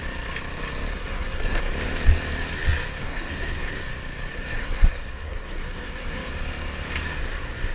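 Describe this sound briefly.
Dirt bike engine running steadily while riding a dirt trail, with a few short thumps along the way.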